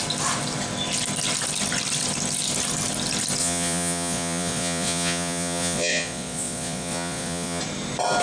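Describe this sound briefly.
Wet grated potato being rinsed by hand in a steel colander.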